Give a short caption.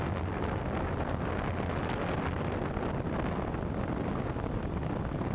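Camera drone's motors and propellers running steadily, heard through the onboard microphone with wind rushing across it.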